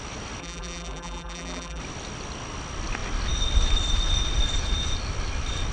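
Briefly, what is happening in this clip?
Sea water lapping against shoreline rocks.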